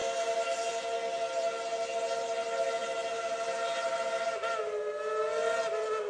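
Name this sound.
steam whistle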